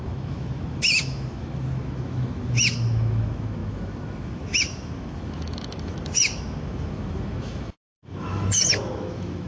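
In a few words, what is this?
cowbird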